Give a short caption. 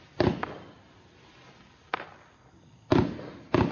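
GC1001 Wildcat Holler multi-shot fireworks cake firing a string of shots.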